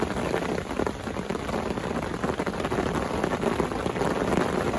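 Heavy rain shower hammering down: a steady, dense hiss of drops.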